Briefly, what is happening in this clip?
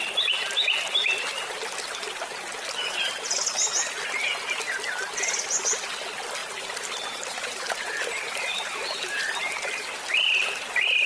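Steady sound of running water, like a trickling stream.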